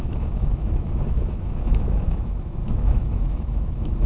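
Subaru Forester driving on a dirt road, heard from inside the cabin: a steady low rumble of tyres on dirt and engine, with a few faint ticks.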